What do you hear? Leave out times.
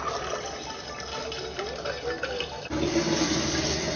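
Kitchen mixer tap running into a stainless steel sink while things are rinsed under the stream.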